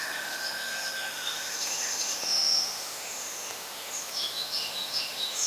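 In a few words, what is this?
flying insect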